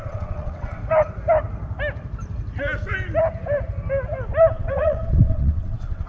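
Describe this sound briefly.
A pack of beagles baying and yelping as they run a rabbit's track, many voices overlapping with hardly a break.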